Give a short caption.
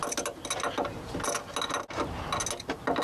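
Adjustable crescent wrench clinking on the steel fitting of a power steering pressure hose at the pump as the fitting is tightened: a series of light metallic clicks in small clusters.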